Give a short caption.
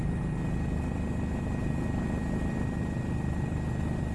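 Medical helicopter in flight heard from inside the cabin: a loud, steady drone from the rotors and engine that swells and eases a little, with a thin, steady high whine on top.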